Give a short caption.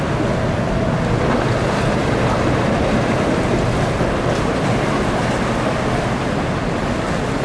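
Powerboat engines running over the wash of waves and wind.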